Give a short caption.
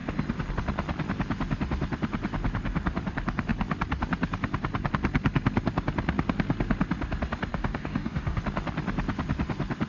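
Plastic toy helicopter run by hand along the floor, its gearing and spinning rotor making a rapid, even clatter.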